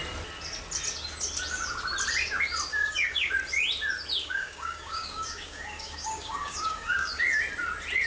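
Several small aviary birds chirping and calling together: a busy overlapping mix of short rising and falling calls and squawks. A low steady hum runs underneath.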